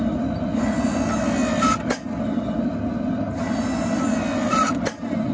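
Small electric hydraulic press, a converted log splitter, with its motor and pump running under load as it squeezes a hot forge-welded Damascus billet. A click and a brief dip in the drone come twice, about three seconds apart, as each squeeze is cycled.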